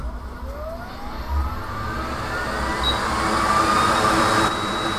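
Hot air rework station blowing to warm an iPhone 11 logic board: its blower whirs up with a whine that rises in pitch over about four seconds, then settles into a steady rush with a faint high tone.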